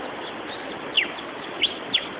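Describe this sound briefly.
Small birds chirping.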